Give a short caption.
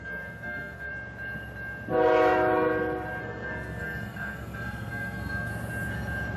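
Multi-chime air horn of a CN ES44AC locomotive sounding the grade-crossing signal as the train approaches.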